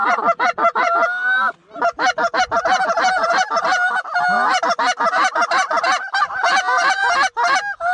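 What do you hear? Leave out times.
A Canada goose call blown hard and fast by a hunter: a nearly unbroken run of quick clucks and honks, with a few short pauses.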